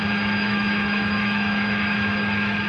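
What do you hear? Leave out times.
A steady, noisy drone with several held tones layered over it.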